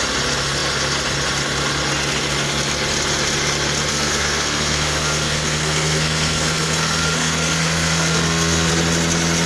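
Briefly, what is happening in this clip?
Mahindra Gusto scooter's single-cylinder engine running at a fast idle while its carburettor air screw is slowly turned out to find the highest idle speed, during idle mixture adjustment.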